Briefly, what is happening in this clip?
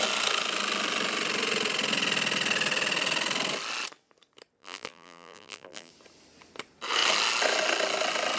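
Parkside 20 V cordless jigsaw/sabre saw, folded into sabre mode with a wood-cutting blade and the pendulum action off, sawing through soft wood.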